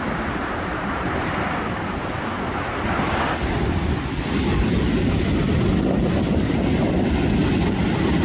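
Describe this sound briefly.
Surf washing up a sandy beach, rising and falling as the waves come in, with wind rumbling on the microphone.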